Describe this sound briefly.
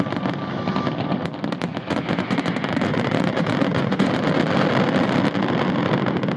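Fireworks finale: a dense, unbroken barrage of aerial shell bursts, the reports coming so fast that they run together.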